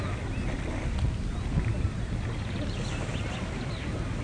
Norrmjöle. Beach scene.
Beach scene. Children. Lesser Plover. Gulls. Talking. Reading (page-turning). Motor-boat keynote in background.